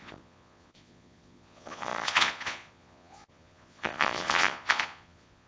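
Small cut wooden blocks tipped out of a bag onto a wooden board, clattering against one another and the board in two pours, the first about two seconds in and the second about four seconds in.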